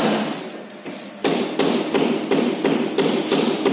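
Rapid, regular metallic knocking, about three strikes a second, over a steady machine hum, in a workshop where packaging machines are running.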